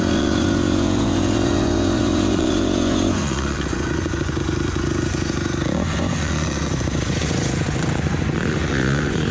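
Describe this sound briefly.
2006 Honda CRF250R's single-cylinder four-stroke engine under riding load. It revs up and down over and over, its pitch rising and falling as the throttle is worked and gears change.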